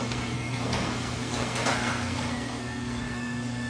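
Chamberlain B750C belt-drive DC garage door opener lowering a sectional door: a steady motor hum with a few sharp clicks from the door panels and rollers in their tracks.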